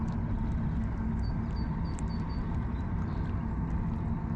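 A motor running steadily with a low hum, and a run of about five short high chirps one to two seconds in.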